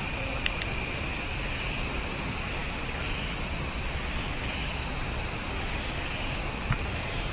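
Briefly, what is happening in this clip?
Night-time insect chorus: steady, high-pitched trilling in several layers.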